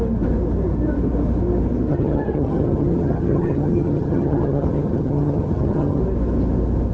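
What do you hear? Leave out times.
On-board running sound of a JR Shikoku 7000 series electric train, car 7007, an unrenovated unit with Hitachi GTO-VVVF control: a steady, loud rumble of wheels and running gear on the rails.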